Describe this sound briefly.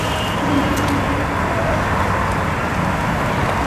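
Steady low rumble of a large hall's ambience. Over it comes faint rustling of clear plastic wrap being pulled off a canvas board, with a few soft knocks.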